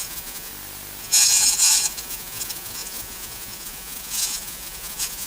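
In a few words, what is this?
chain hoist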